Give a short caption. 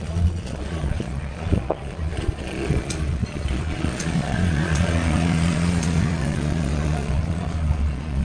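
Outdoor bustle around a shuttle van stop: a vehicle engine running close by, with a steady low rumble, under the voices of a passing crowd and a few sharp clicks.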